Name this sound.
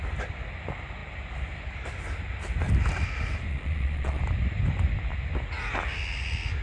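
crow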